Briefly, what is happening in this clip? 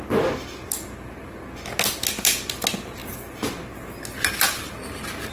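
A string of sharp clicks and taps as small hard objects are picked up and handled.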